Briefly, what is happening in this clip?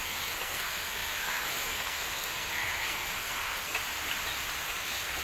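Steady background hiss with a few faint, short ticks.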